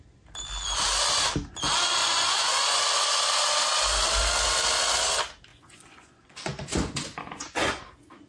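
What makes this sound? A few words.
drill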